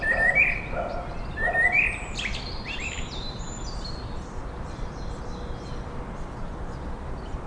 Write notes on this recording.
Persistent birdsong is met with a loud humming of a truck in the background. The truck drives off, and as if taking a birdsong with it, we're left with more quiet soundscape. Recorded with ZOOM H5.